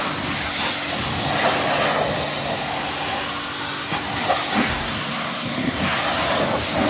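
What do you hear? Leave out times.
Pressure washer jet rinsing a car's alloy wheel, tyre and wheel arch.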